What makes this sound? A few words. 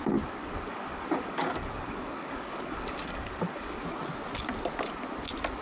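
coolbox latch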